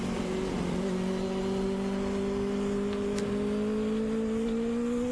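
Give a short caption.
Benelli TNT 600i inline-four motorcycle engine under way.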